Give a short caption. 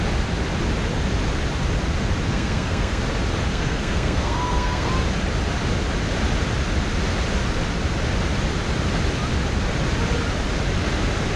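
Huka Falls, where the Waikato River shoots out of a narrow volcanic rock ravine into the pool below: the steady, dense roar of a large volume of fast white water.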